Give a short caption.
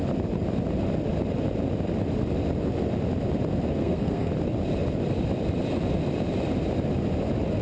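Onboard sound of a Porsche GT3 at speed on a race track: loud, steady engine noise mixed with heavy rushing wind and road noise on the exterior camera mount.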